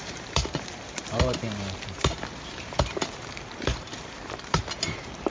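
Woody brush being chopped or broken through: a run of sharp, dry strikes about one a second, with a short voice call among them.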